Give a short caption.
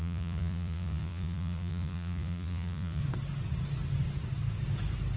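Steady low rumble with a few faint scattered ticks.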